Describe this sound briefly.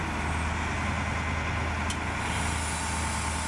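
Caterpillar 3208 V8 diesel of a digger derrick truck running steadily while the hydraulic boom is worked.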